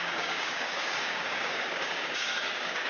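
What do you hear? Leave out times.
Steady clattering, rumbling machine noise of a hot-rolling line as a red-hot steel bar runs through grooved guide rollers into the mill.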